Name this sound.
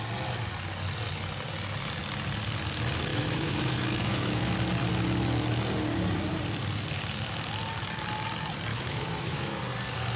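car engines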